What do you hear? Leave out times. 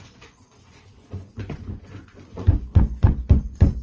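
Trading cards being handled and laid down on a cloth playmat.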